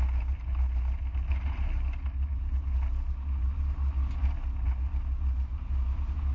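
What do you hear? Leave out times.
Onboard sound of a Mazda MX-5 being driven: a steady low rumble of engine and road noise, with no marked revving.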